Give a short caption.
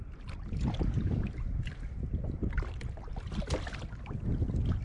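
Wind buffeting the microphone in a steady low rumble, with irregular splashes and knocks as a hooked moray eel thrashes at the water's surface.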